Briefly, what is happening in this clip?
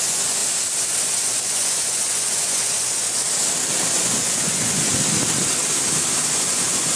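High-pressure water jets from a nine-jet sled-type sewer sand-removal nozzle (Nuova Contec Magredi) spraying, a steady loud hiss.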